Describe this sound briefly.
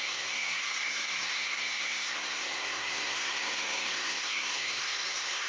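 Electric grinder with a thin abrasive disc running at a steady whine while a steel washing-machine spin-dryer spring's cut end is pressed against it to grind it flat. The grinding hiss swells and eases as the spring is pushed on and eased off.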